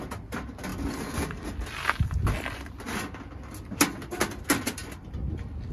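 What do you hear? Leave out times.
Strong wind buffeting the microphone as a steady low rumble, with irregular rustles and clicks.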